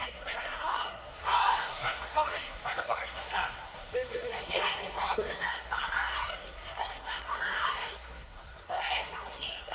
Ketagalan Boulevard, Taipei - Ketagalan Boulevard
Ketagalan Boulevard, Distant election propaganda speeches, The crowd to participate in election campaigns, Rode NT4+Zoom H4n
台北市 (Taipei City), 中華民國, 10 December